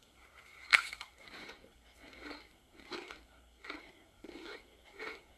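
A person biting into a Lay's potato chip, one sharp crunch about half a second in, then crunchy chewing at about one chew every two-thirds of a second.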